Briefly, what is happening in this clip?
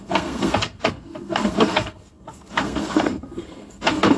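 Sewer inspection camera's push cable being fed by hand down a drain line.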